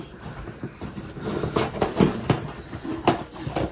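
Scissors cutting the tape and cardboard of a shipping box: a string of short, irregular snips and crackles that starts about one and a half seconds in.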